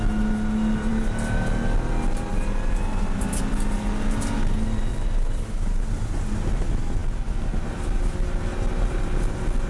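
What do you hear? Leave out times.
BMW M235i Racing's turbocharged straight-six heard loud from inside the cockpit at speed on track, its pitch rising and falling as the driver accelerates and eases off through corners.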